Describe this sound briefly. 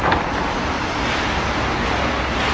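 City street traffic: a steady rumble and hiss of passing vehicles, with a few short sharp clicks.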